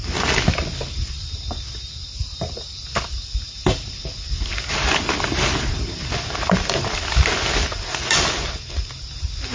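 Dry leaf litter rustling and crunching under someone moving about, with scattered clicks and a sharp knock about three and a half seconds in, over a steady high insect drone.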